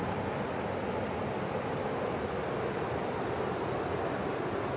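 Water trickling and dripping over mossy rocks at a river's edge: a steady, even rush of water.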